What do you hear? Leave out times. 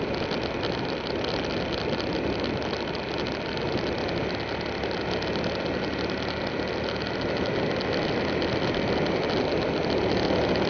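Buell 1125R V-twin motorcycle engine running steadily at road speed, nearly buried under heavy wind rush on the bike-mounted microphone.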